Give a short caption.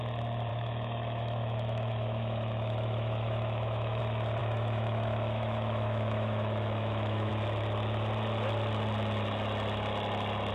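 Farm tractor engine running steadily, loud and close.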